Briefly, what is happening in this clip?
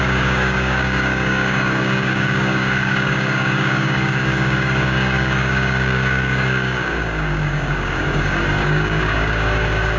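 Airboat engine and propeller running at speed.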